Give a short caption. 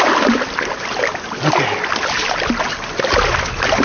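Water splashing and sloshing with scattered clicks and knocks as a large pike is being landed.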